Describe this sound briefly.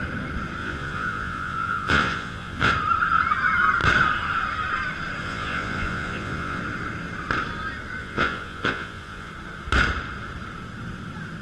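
Distant aerial fireworks shells bursting.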